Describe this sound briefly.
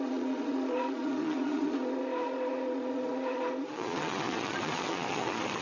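Climax geared steam locomotive's steam whistle blown in a long, held blast that sounds several notes at once as a chord.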